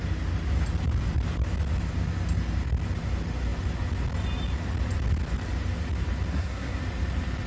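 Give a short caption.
Bus engine and tyre noise from inside the cabin while driving: a steady, loud low rumble.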